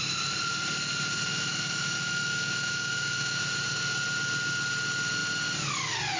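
A 710-watt electric power drill spinning a homemade permanent-magnet generator under the load of a 12-volt 25-watt bulb. Its whine rises quickly to a steady high pitch, holds, then falls away as the drill runs down near the end.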